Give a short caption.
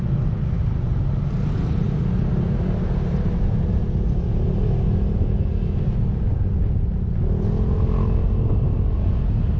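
Riding on a motorcycle: a steady low rumble of wind and road noise.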